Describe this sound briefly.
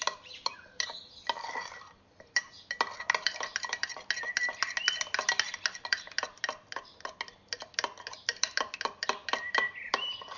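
A metal spoon beating cream in a ceramic mug, clinking rapidly against the mug's sides so that the mug rings.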